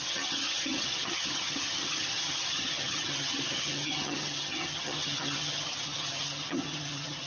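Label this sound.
frying food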